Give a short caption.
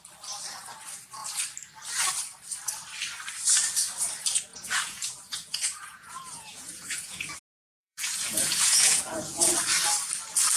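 Macaques moving and scuffling in a tree: leaves and twigs rustling and crackling in short bursts, with a couple of faint short squeaks.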